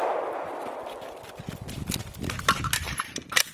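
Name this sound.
gunshot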